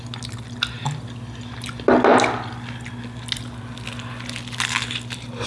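Bites into a crisp deep-fried taco, with crunching and chewing close to the microphone, heard as many small clicks. A short, loud voiced sound comes about two seconds in, over a steady low hum.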